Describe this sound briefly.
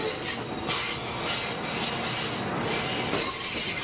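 Class 923 Doctor Yellow Shinkansen inspection train passing along the track, its wheels squealing on the rails.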